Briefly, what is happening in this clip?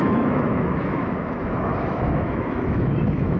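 Formation of nine Canadair CT-114 Tutor jets flying overhead.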